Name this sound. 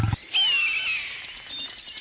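big cat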